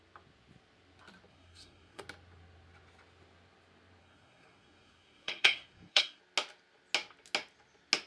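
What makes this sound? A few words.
chisel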